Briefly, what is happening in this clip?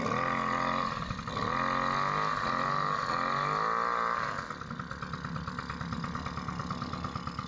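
Suzuki LT50 kids' quad's small two-stroke single-cylinder engine revving up and down as it is ridden through mud, its pitch rising and falling in repeated surges.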